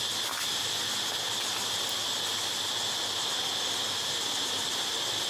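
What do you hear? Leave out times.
Forest insect chorus, a steady high-pitched drone.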